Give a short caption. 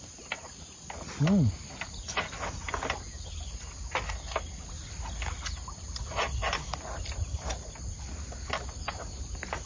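Scattered light clicks and taps at an irregular pace, over a steady low rumble and a faint high insect buzz.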